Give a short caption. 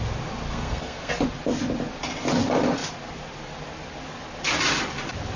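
Wiring connectors being worked loose and pulled from the power supply board inside a Canon iR3300 copier.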